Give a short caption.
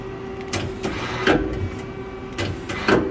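Femco Durga 25E CNC lathe's tool turret indexing.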